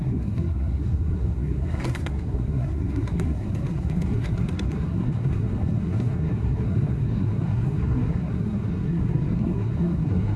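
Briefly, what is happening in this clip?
Cabin noise of a twin-engine jet airliner on its landing rollout just after touchdown.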